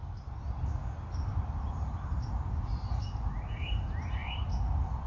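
Outdoor ambience: a steady low rumble with birds chirping, including two quick rising chirps about three and a half seconds in.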